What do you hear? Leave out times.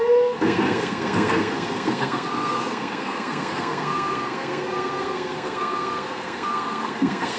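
CCC LET2 front-loader garbage truck working a dumpster.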